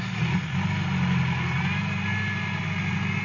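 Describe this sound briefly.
New Holland TS90 farm tractor's diesel engine working under load as it pushes and levels sand with its front blade, with a few sharp knocks.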